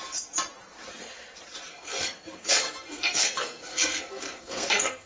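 Irregular clinks and clattering knocks of drain-cleaning tools being worked in a toilet drain to free a jammed comb, the loudest a little under three seconds in and again about half a second later.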